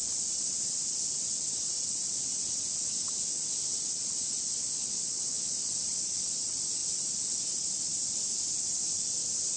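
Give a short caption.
Cicadas in chorus: a steady, unbroken high-pitched hiss.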